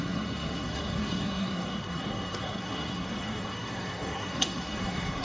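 Steady low rumble of roadside traffic, with a sharp tick about four and a half seconds in and a brief ringing clink of steel utensils and cookware near the end as momos are moved from the steamer to a steel plate.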